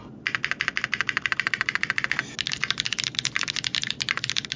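Fast typing test on a full stainless-steel custom mechanical keyboard (Geonworks Raw ZERO prototype): a quick unbroken run of sharp keystroke clicks starting about half a second in. The board still has an annoying metallic ping, which the builder puts down to the stainless bottom housing resonating.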